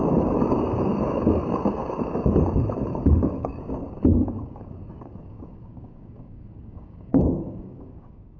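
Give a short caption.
A small explosive charge buried in dirt goes off with a sharp bang.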